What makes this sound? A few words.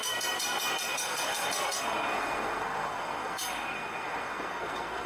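crossing bell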